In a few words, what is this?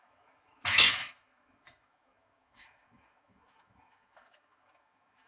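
frying basket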